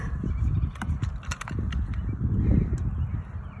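Metal plunger rod being worked inside a hay forage probe tube, giving scattered short knocks and scrapes as it forces out a tightly packed ground-hay sample, which the user suspects has snagged on a rock. A low rumble runs underneath.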